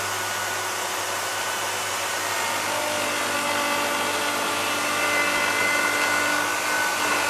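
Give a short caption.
Festool HK85 track saw fitted with a Festool groove cutter block, running at a steady pitch while it cuts a dado through plywood.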